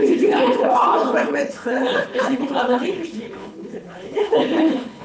L'Hocaille, Ottignies-Louvain-la-Neuve, Belgique - KAP Le Levant
A KAP, in the Louvain-La-Neuve term is a "Kot-A-Projet". A kot is a house intended for students and projet means there's a project. In fact, KAP means students leaving there have a special projects, and there's hundred. We are here in the KAP Le Levant. Their project is to make and distribute bread. This bread is especially made by persons living with a mental handicap. This is a very-very-very friendly place.
On this day of activity, some students will learn to make bread. This recording is the short moment before workshop begins.